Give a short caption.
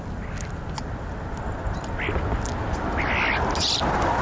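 European starlings feeding close to the microphone, giving short harsh calls now and then.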